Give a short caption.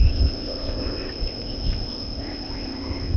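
A steady high-pitched insect trill over wind rumbling on the microphone.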